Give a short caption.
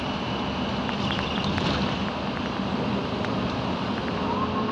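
Cabin sound of a MAN Lion's Classic city bus under way: its MAN E2876 CNG engine and ZF Ecomat 6HP504C automatic gearbox run steadily over road rumble. Faint whining tones come and go above the drive noise, from the differential and gearbox.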